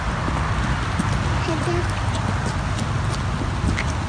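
A toddler's pink Hunter rubber rain boots tapping and scuffing on wet asphalt as she walks in short steps, over a steady hiss of light rain.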